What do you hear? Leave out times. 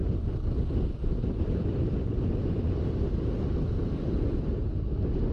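2015 KTM 690 Enduro R's single-cylinder engine running as the bike is ridden over a dirt track.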